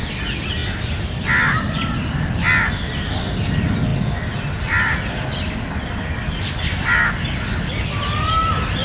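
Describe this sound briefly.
Birds calling.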